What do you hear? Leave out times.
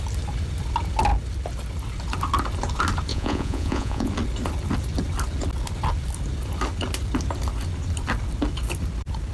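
Close-mic eating of chalk softened into a wet paste: repeated wet bites, smacks and mouth clicks, over a steady low hum.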